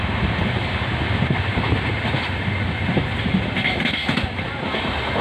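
Passenger express train running at high speed, heard from on board: a steady rushing rumble of coach wheels on the rails, broken by irregular clacks.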